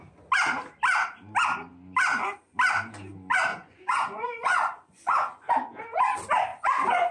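Giant schnauzer puppies barking and growling in play: a long string of short barks, about two a second, with low growling between some of them.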